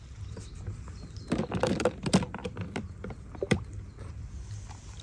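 Water splashing and sloshing in a plastic tub as a hand fishes out a die-cast toy car, with a run of splashes and knocks on the plastic from about one to three and a half seconds in, over a low steady rumble.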